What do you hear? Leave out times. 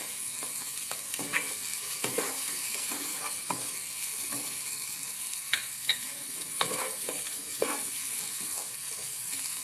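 Wooden spatula stirring diced potatoes, onion and powdered spices in a non-stick pot, with irregular scrapes and knocks against the pot over a steady sizzle of the filling frying.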